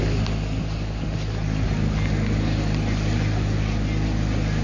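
Outboard motor of a Sun Tracker pontoon boat running at steady cruising speed: an even, low drone with a hiss of wind and water over it.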